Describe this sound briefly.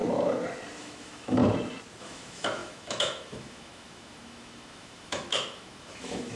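A few sharp knocks and clicks on a wooden tabletop: a smartphone being set down.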